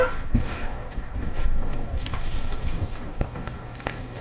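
Hot shrimp broth being scooped and poured from a pan into a paper cup of instant noodles, splashing and trickling onto the noodles, with a few light knocks.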